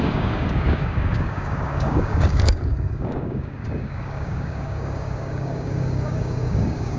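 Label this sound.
scooter engine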